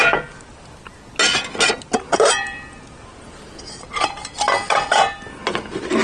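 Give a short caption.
Metal cutlery clinking and scraping against a camp plate and a metal camp cooking pot while sausage is cut and mixed into pasta. The clinks come in short clusters, some with a brief metallic ring.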